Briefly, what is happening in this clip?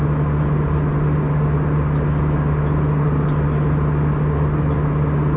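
Airbus A320 cabin noise in flight: the steady drone of the engines and airflow, with a strong low hum.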